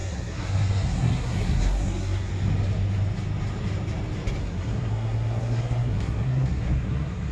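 Street traffic noise: a steady low rumble of vehicle engines, with a couple of faint ticks.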